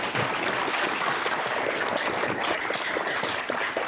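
Audience applauding: steady clapping from many hands.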